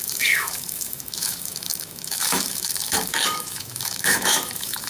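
Several soft, wet clicks and squelches at irregular intervals from saucy ramen noodles being stirred in a pan.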